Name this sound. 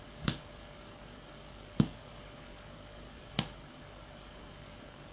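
pushbutton switch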